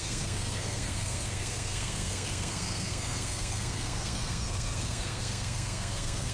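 Steady rain falling on a flooded, wet road surface, heard as an even hiss over a steady low rumble.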